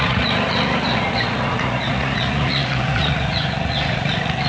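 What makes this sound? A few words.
chirping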